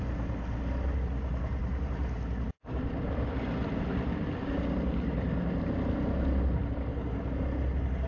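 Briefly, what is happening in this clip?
Small motorboat under way, its engine running at a steady low drone over the rush of water and wind.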